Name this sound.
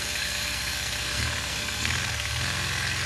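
model engine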